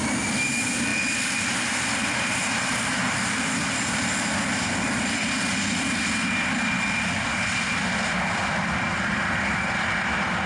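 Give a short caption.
Airbus A320's CFM56 turbofan engines running with a steady whine.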